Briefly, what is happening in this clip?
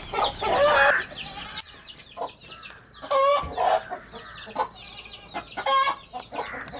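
A mother hen clucking while her chicks peep rapidly and constantly.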